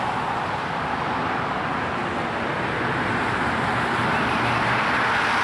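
Steady highway traffic noise as a police cruiser drives up the road and passes close by, its low engine hum coming up near the end.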